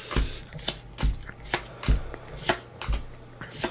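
Pokémon trading cards being flipped through one at a time in the hand, each card making a short sharp snap, about two or three a second.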